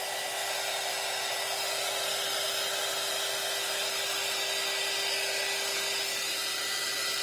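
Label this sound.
heat gun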